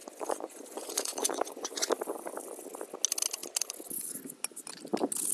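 A bare metal bicycle fork being scrubbed wet with an abrasive pad: irregular rubbing strokes, with light clinks of the metal tube knocking on the tabletop, most of them a little past the middle.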